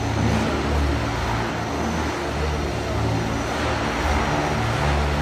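Radio-controlled helicopters flying 3D aerobatics: a steady whir of spinning rotor blades, with a low hum that shifts up and down in pitch every second or so as the blades are loaded and unloaded.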